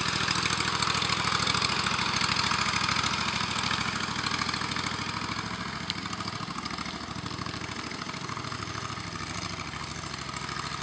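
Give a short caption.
25-horsepower Briggs & Stratton engine of a remote-controlled single-axle tractor running steadily, driving the hydraulic pump that powers its wheel motors as it moves a trailer.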